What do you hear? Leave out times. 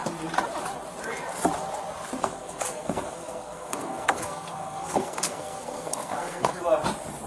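Indistinct, muffled voices with scattered sharp clicks and knocks.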